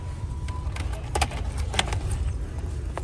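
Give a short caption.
Shopping cart being pushed across a store floor.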